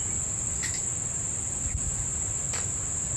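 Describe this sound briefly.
Steady high-pitched drone of insects in the streamside vegetation.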